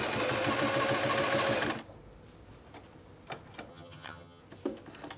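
bernette London 5 sewing machine running a test line of straight stitch on a spare scrap of fabric, the motor and needle going steadily and picking up speed a little, then stopping about one and a half seconds in. A few light clicks and fabric-handling noises follow.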